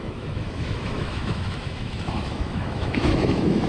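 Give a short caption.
Surf breaking and washing up the beach, with wind buffeting the microphone.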